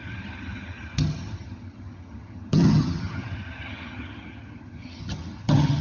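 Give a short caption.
A person's hands and body hitting a training mat: a series of sharp slaps and thuds, four loud and one small, each trailing off in the echo of a large hall.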